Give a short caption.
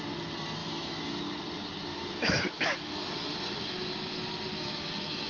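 Doosan crawler excavator's diesel engine running steadily under load, with sand and gravel rushing and clattering as the bucket digs and dumps into a steel tipper body.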